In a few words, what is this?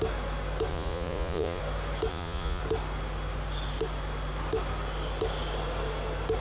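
computer mouse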